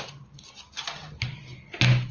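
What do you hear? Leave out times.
Scissors snipping through folded paper, cutting out a leaf shape in a series of short, irregular snips.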